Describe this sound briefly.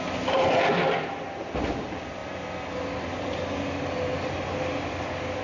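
Cat 336 Next Generation excavator's diesel engine and hydraulics running steadily while its demolition attachment breaks up the building.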